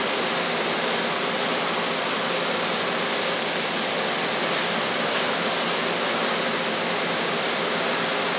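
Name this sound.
hiss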